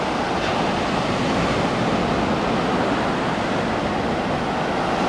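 Steady wash of ocean surf on a beach, an even rushing noise with no distinct breaks.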